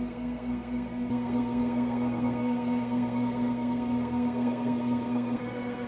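Steady machine hum with a constant low tone, wavering slightly at first and then steadier and a little fuller, changing character briefly near the end.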